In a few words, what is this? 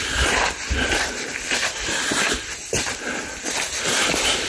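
footsteps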